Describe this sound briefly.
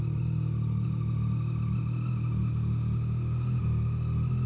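2014 Yamaha FZ-09's inline-three engine starting.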